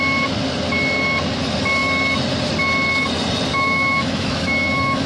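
Heavy machinery's reversing alarm beeping steadily, about one beep a second, six in all, over a diesel engine running.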